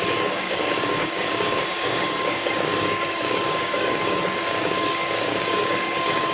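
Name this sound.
hand mixer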